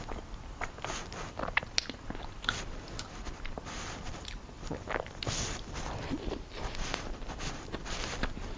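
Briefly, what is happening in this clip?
A person biting into and chewing a pastry coated in meat floss, close to the microphone: many small crisp crackles and clicks in an irregular run.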